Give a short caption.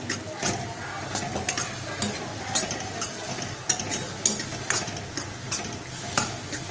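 Chopped tomatoes sizzling as they sauté in hot oil in a pan, stirred with a steel ladle. The ladle knocks and scrapes against the pan in frequent, irregular clicks.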